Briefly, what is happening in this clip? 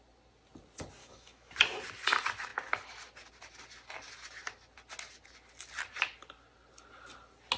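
Paper sticker sheet rustling as stickers are peeled off their backing and rubbed down onto paper planner pages with the fingers.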